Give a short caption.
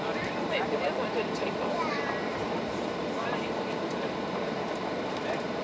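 Cabin noise inside a Boeing 737-800 taxiing, heard from a window seat over the wing: a steady rumble of its CFM56 engines and airframe, with passengers' voices in the cabin.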